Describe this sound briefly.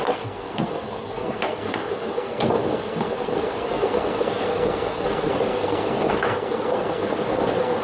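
Metal pen parts and hand tools clinking and knocking now and then as they are handled, over a steady hiss.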